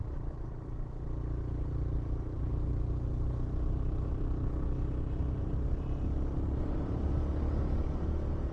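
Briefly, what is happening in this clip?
TVS Raider 125 motorcycle's single-cylinder engine running under way, its pitch shifting a few times with the throttle.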